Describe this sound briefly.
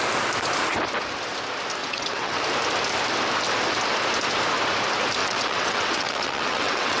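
Heavy typhoon rain falling steadily on a thatched roof and a wet concrete yard.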